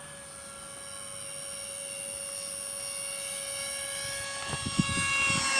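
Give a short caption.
RC F-15 jet's 64 mm five-blade electric ducted fan, driven by a 4500kv outrunner motor, whining steadily in flight.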